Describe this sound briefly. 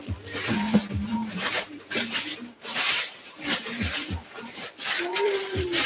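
Thin plastic wrapping crinkling and rustling as a pair of sneakers is pulled out of a cardboard shoebox, with short scrapes against the box. A low voice murmurs briefly a few times.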